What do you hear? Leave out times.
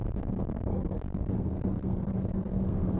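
Motorcycle engine running on the move.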